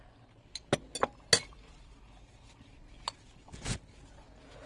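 Metal spoons clinking and scraping against porcelain bowls during a meal: a quick run of sharp clinks about a second in and another around three seconds, with a short rougher scrape just before four seconds.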